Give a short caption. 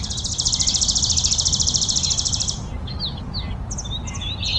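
Small songbirds at a seed feeder calling: many short, high chirps.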